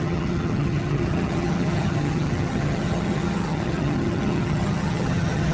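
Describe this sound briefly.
Propane-fuelled engine of a 2013 Cat 2C5000 forklift running steadily at idle.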